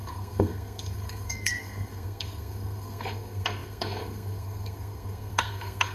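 Close-up eating sounds: chewing and crunching of vegetables, with a thin metal utensil clicking and clinking against a wooden bowl. There is a brief ringing clink about one and a half seconds in and a few sharper knocks near the end, over a steady low hum.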